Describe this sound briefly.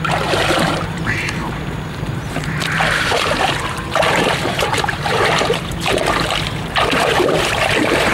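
Irregular splashing and sloshing of shallow river water as a large bamboo fish trap is tipped off a wooden boat and pushed out by a wading man.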